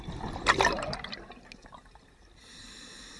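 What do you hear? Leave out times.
Scuba diver breathing underwater on an open-circuit regulator.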